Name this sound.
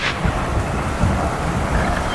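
rumble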